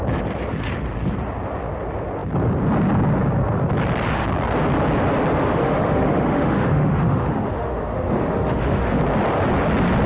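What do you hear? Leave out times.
Continuous battle noise.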